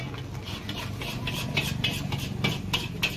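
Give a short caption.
Metal spatula clanging and scraping against a wok as fried rice is stir-fried, with sharp strikes in irregular clusters over a steady sizzle.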